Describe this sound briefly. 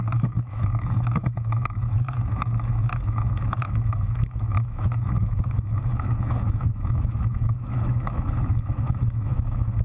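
Onboard camera on a cyclocross bike racing over a sandy, bumpy course: a steady rumble of tyres and frame, with constant small rattles and knocks from the rough ground and wind on the microphone.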